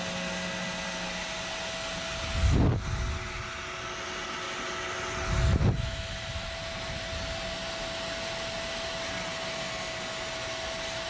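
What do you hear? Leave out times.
Black+Decker cordless tool with a small round cutting wheel running steadily as it cuts aluminum framing, a continuous motor whine with grinding noise.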